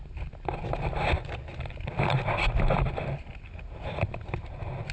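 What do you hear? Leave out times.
Someone crawling over plastic vapor-barrier sheeting on a gravel floor: irregular rustling and crinkling of the plastic, with a few sharp knocks and bumps.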